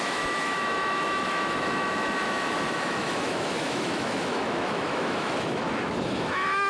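Wind rushing over the phone's microphone during a fast zipline ride, with a steady high whine from the trolley's pulleys running along the steel cable. The whine fades a little over halfway through, then comes back about a second before the end, sweeping up in pitch and holding, slightly louder.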